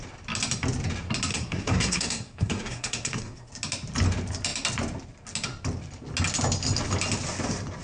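Yale 3/4-ton ratchet chain hoist being worked to lower a load: repeated bursts of ratchet clicking and chain rattling, about one a second, dying away near the end.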